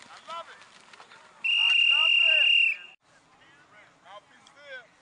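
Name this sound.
whistle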